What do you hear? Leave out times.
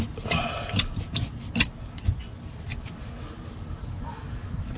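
Scattered clicks, knocks and scrapes of hand-tool work: a screwdriver loosening a hose clamp on the heater core hoses, and the rubber hoses being worked loose by hand.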